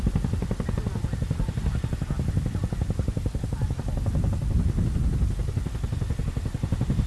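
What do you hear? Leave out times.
RAF Chinook tandem-rotor helicopter hovering and flying low, with a steady rapid beating of its twin rotors over engine noise.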